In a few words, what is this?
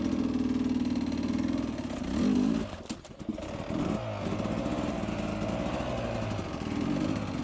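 dirt bike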